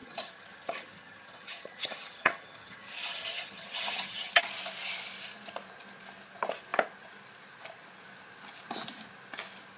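Hands kneading wheat dough in a stainless steel bowl: soft pressing and rubbing with scattered knocks and clinks on the bowl, the sharpest about two and a half and four and a half seconds in, and a louder stretch of rubbing from about three to five seconds in.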